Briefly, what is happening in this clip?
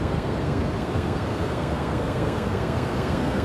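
Surf breaking on a sandy beach with wind buffeting the microphone.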